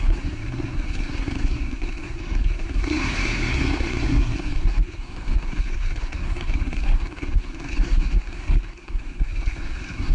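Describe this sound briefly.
Dirt bike engine running as the bike rides over rough ground.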